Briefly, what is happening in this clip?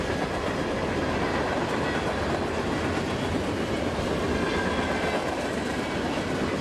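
Freight cars of a manifest train rolling through a grade crossing.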